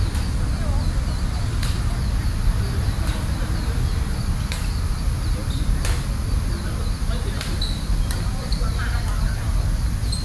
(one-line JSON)
{"title": "Perfection park, Taipei - Playing badminton", "date": "2012-06-23 07:51:00", "description": "Playing badminton, Sony PCM D50 + Soundman OKM II", "latitude": "25.10", "longitude": "121.54", "altitude": "14", "timezone": "Asia/Taipei"}